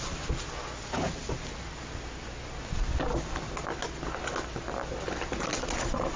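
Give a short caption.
Hands handling cardboard trading-card boxes and crinkly plastic wrap: irregular rustling and crinkling with many scattered clicks and knocks.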